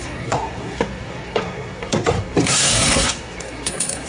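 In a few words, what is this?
impact driver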